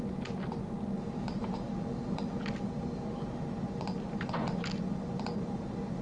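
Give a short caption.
Irregular clicking of a computer keyboard and mouse.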